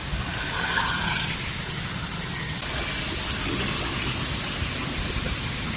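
Traffic passing on a wet road: tyres hissing through water on the asphalt over the low running of car, motorbike and bus engines. A short low thump near the end.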